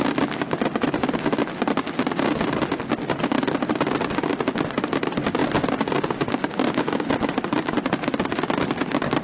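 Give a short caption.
Fireworks display in full barrage: many aerial shells and low-level comets going off in rapid, overlapping bangs and crackle, with no break.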